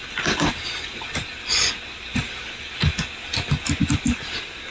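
Computer keyboard keys being typed, with sharp keystroke clicks. There are two quick keystrokes about half a second in, a few single taps, then a fast run of about eight keystrokes around three to four seconds in.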